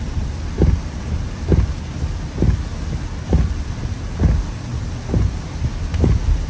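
Car windscreen wipers sweeping at speed, a regular thump a little under once a second, over the steady low rumble of tyres on a waterlogged road in heavy rain, heard from inside the car.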